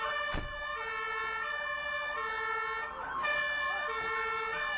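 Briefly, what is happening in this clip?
Several emergency-vehicle sirens sounding together.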